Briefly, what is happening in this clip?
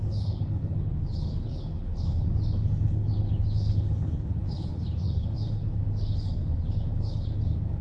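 Small birds chirping quickly and continuously over a steady low hum of distant city traffic.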